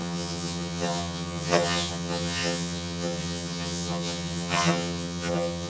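Peeled boiled eggs sizzling in oil in a nonstick frying pan, with about four sharp knocks as a utensil turns them against the pan; the loudest comes near one and a half seconds in. A steady low hum runs underneath.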